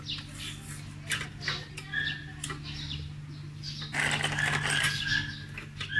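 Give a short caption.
Light clicks and knocks of small objects being handled at a wooden workpiece, with short, repeated bird chirps and a steady low hum behind them.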